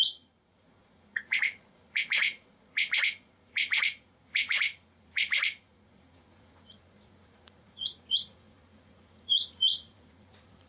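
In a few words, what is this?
quail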